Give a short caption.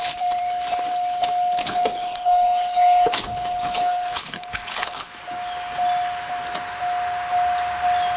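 A car's warning chime sounds steadily with the key in the ignition, among the clicks of keys and handling.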